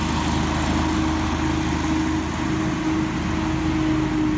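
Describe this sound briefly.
Hurricane X3 stand-on leaf blower running, its gas engine and big fan making a steady drone with a constant pitched whine.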